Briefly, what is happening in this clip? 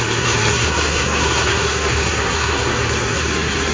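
Steady drone of diesel engines: a Schäffer 2428 mini loader driving with brush in its grapple, over a large Bandit brush chipper running at constant speed.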